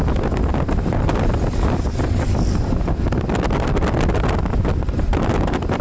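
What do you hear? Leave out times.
Heavy wind buffeting the microphone of a moving vehicle, over a steady low road rumble.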